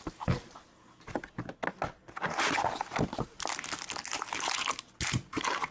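Cellophane shrink-wrap crinkling and tearing as it is stripped off a cardboard box of trading cards, then the cardboard box being handled and its lid opened. It comes in irregular crackly bursts and sharp clicks with short pauses between.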